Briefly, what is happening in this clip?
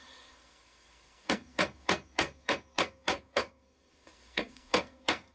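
Hammer tapping a small nail into a timber offcut.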